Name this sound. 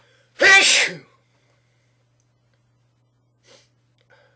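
sneeze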